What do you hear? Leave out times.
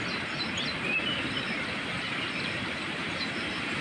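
Steady outdoor background noise.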